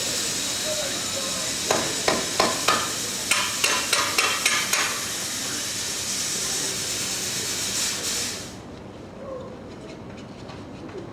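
A loud steady hiss of rushing gas, like a pressurised jet or a steam blast, that cuts off suddenly about eight seconds in. A quick run of sharp knocks sounds over it in the middle.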